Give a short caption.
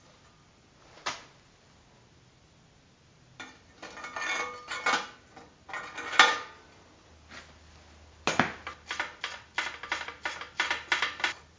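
Bicycle headset parts, metal bearing cups and bearings, clinking and clicking as they are handled and seated in a steel frame's head tube, in several clusters of quick metallic ticks.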